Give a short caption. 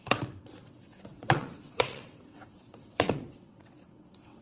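Cardboard packaging of an Apple Watch box being handled and set down on a desk.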